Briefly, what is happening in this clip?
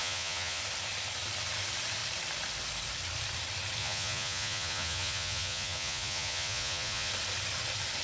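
Catfish pieces deep-frying in hot oil in a wok.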